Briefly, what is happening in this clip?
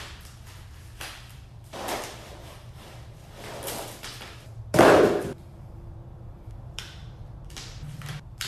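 A cardboard box being opened and its contents (plastic LED light fixtures, power cords and clips) unpacked and set down on a concrete floor: a string of short rustles, taps and clatters.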